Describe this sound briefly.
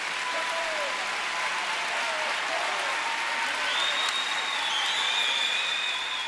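Concert-hall audience applauding steadily, with scattered voices calling out over the clapping.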